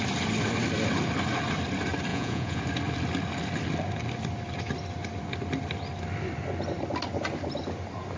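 Milk poured from a steel bucket into a plastic bucket, a steady splashing stream that slowly weakens and dies away near the end, with a few light clicks.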